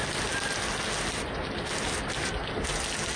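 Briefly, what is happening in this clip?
Steady rain falling: an even hiss dotted with many small, quick drop impacts.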